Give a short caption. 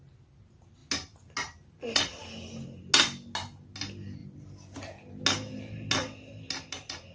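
Metal spoon clinking and scraping in a bowl, a scatter of light clinks, with eating and sipping sounds in between as the last of the ramen broth is spooned up.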